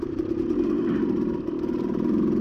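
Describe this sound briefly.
KTM two-stroke dirt bike engine running under way on a rough dirt trail, its note rising and falling as the throttle is worked, with the bike clattering over the ground.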